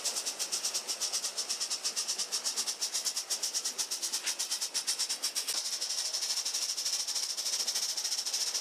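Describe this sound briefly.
Gauge 1 live-steam model train running on its track.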